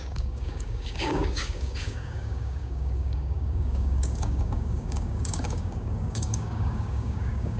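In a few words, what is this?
metal parts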